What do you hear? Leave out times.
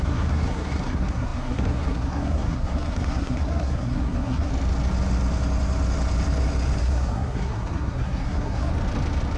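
International DT466E turbo-diesel inline-six of a 2004 Blue Bird 3800 school bus, with its Allison MD3060 automatic, running under way as heard inside the cabin: a steady low drone whose note changes a few times.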